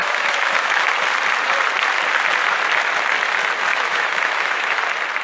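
Auditorium audience applauding steadily, a dense patter of many hands clapping, which cuts off abruptly at the very end.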